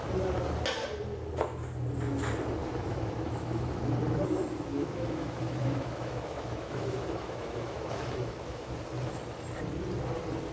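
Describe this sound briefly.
Cabbage, meat and sauce sizzling in a wok, with a metal lid and spatula knocking against the pan a few times as the pan is covered and stirred.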